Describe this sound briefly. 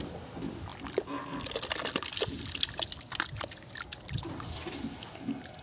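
Hands crumbling gritty sand-cement chunks in a basin of water: wet sloshing, dripping and splashing of the grey slurry, with lumps plopping into the water. There is a continuous run of small sharp clicks and gloops.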